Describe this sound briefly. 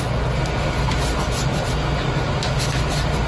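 Paper towel rubbing and wiping the plastic frame and motor hub of a Corsair PC fan.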